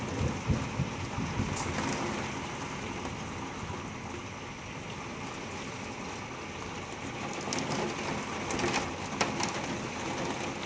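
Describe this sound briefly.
Heavy rain and hail beating down on a window and wooden deck, heard from indoors through the glass.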